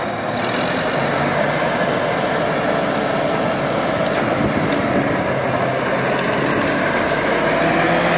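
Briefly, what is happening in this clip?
An old crawler bulldozer's diesel engine running under load as it pushes through brush, with a couple of sharp cracks.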